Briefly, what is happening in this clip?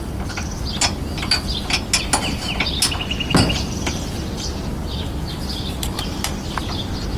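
Metal clicks and knocks from a trailer's overrun-brake coupling being handled and latched onto a car's tow ball.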